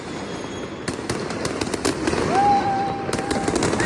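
Aerial fireworks going off: clusters of quick crackling pops, with a single held tone for about a second midway through.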